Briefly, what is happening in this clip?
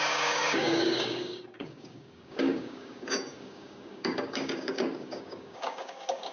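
Metal lathe running steadily while turning a metal workpiece.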